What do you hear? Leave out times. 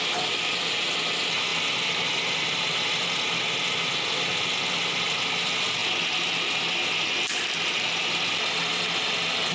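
Warner & Swasey No. 2 turret lathe running, with a steady mechanical whir from its motor and headstock gearing.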